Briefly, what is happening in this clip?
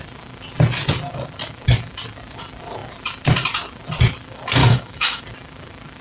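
Irregular clicks, taps and rattles of plastic and metal parts being handled on a copier fuser unit.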